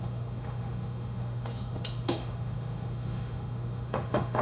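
A few light clicks and clinks of a measuring spoon and glass jars being handled on a kitchen counter. The sharpest comes about two seconds in and a quick cluster follows near the end, over a steady low hum.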